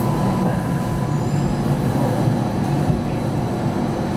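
Hong Kong Light Rail Phase I tram-train heard from inside the car as it slows to a stop at a platform: a steady low running rumble, with a thin whine that stops about one and a half seconds in.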